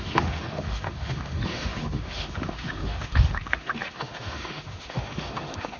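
Puppies eating raw meat: wet chewing and smacking, with scattered clicks and knocks over a low rumble.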